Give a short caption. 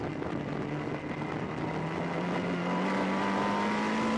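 Formula Ford racing car's engine heard from onboard at racing speed, its revs climbing and falling with gear changes.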